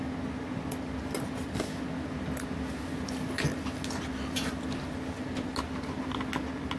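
Small, irregular clicks and taps of a watch movement and its dial being handled and set into a plastic movement holder, the sharpest two near the end, over a steady low hum.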